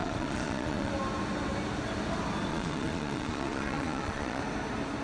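Plastic injection moulding machine running: a steady mechanical hum and hiss, with a faint whine that shifts slightly in pitch.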